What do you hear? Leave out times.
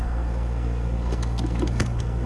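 Fishing boat's engine running steadily, a low drone.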